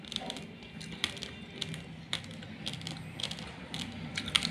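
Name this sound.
chewing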